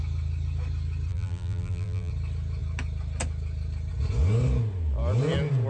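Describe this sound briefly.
Pontoon boat's outboard motor idling steadily in neutral.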